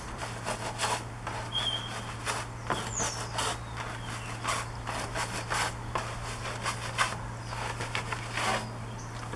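Brushes scrubbing a foam-covered alloy wheel in short, irregular strokes. A few bird chirps and a steady low hum sound underneath.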